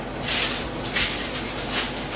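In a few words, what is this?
rustling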